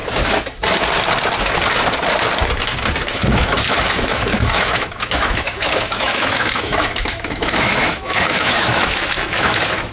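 Paper lining crinkling and rustling as it is peeled and crumpled off freshly unmolded loaves of cold process soap. The crackling goes on almost without a break, with a few short pauses.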